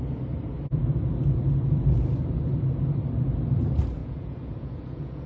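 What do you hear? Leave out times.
Steady low rumble of a car's engine and tyres on a highway, heard from inside the moving car.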